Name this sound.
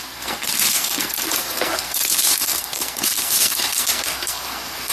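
plastic wrap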